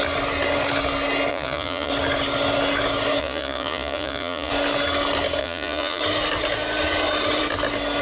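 Electric hand mixer running with a steady motor whine, its beaters churning a thick ground lentil (moong and urad dal) batter in a glass bowl. The batter is being beaten to work air into it until it turns fluffy.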